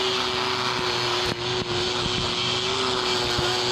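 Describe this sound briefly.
Handheld angle grinder with a trimming disc running at speed and grinding the horn of a cow's overgrown claw.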